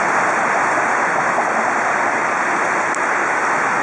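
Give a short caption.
Steady rushing wind noise on the microphone, growing gradually louder, with a couple of faint clicks.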